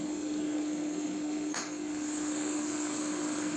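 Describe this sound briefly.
TIG welding two steel hex nuts together: the welding inverter hums steadily, louder than the arc itself.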